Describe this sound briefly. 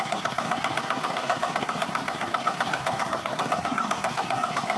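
Single-cylinder diesel engine of a two-wheel walking tractor running steadily, with an even, rapid chugging beat.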